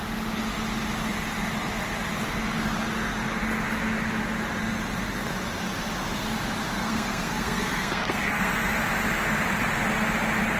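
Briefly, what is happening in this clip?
WAG-9HC electric locomotive standing with its auxiliary machinery running.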